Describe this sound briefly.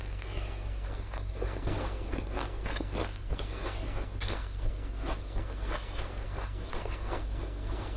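Close-up biting and chewing of a crunchy, powder-coated sweet cake cube.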